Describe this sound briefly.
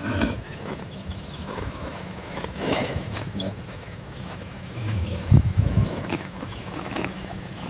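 A cross-bred Sahiwal bull lowing.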